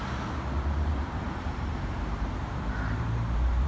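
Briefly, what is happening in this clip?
Steady road traffic noise from motor vehicles passing on a busy road.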